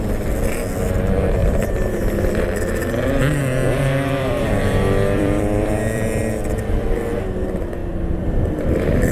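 Yamaha RX-King two-stroke motorcycle engine running on the move, its pitch rising and falling as the throttle opens and closes, with wind noise over the microphone.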